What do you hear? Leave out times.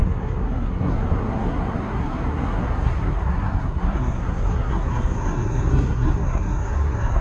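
City street traffic heard from a moving bicycle, with a heavy, steady low rumble.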